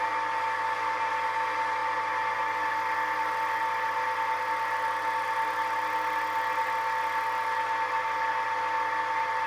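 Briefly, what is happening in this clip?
Record CL1 wood lathe running steadily with a teak workpiece spinning in the chuck, its motor and drive giving an even hum with a steady high whine.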